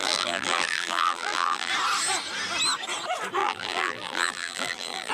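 A troop of baboons barking and calling, many overlapping calls at once, alarm calls raised at a leopard walking close by.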